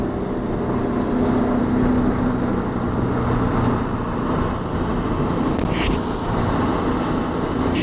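Race car engine running at a steady speed, with no revving, and a few sharp clicks or knocks about five and a half and seven and a half seconds in.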